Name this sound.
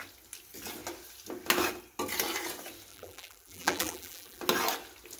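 stirring spoon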